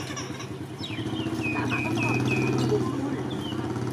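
A steady engine hum, with a row of four short, high, downward-bending chirps a little past halfway.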